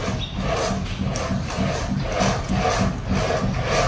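Baby macaque whimpering softly in a quick, even series of short calls, about four or five a second.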